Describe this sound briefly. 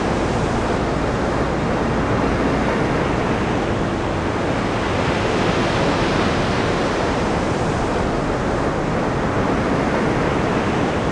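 Sea surf breaking on a sandy beach.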